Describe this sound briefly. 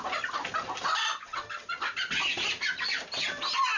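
Several young domestic chickens clucking and squawking in a hen house while one is caught and held by hand, with wings flapping and straw rustling.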